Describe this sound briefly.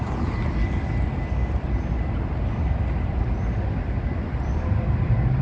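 Canada geese honking a few times over a steady low rumble.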